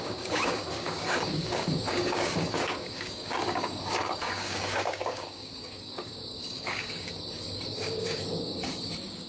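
Steady high-pitched drone of insects from the summer trees, with rustling and a run of clicks from gear being handled over the first half. A single sharp click comes near the end.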